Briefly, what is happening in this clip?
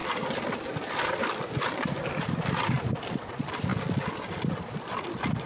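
Irregular clatter and knocks of a child's bicycle with training wheels rolling along.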